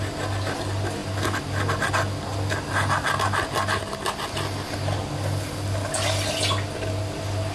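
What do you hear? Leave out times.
Small clicks, taps and rubbing from handling a glue bottle and a phone frame on a tabletop.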